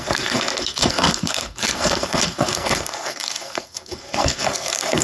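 Clear plastic shrink wrap crinkling and tearing as fingers pick at it and peel it off a cardboard trading-card box: irregular crackles, quieter for a moment a little past halfway.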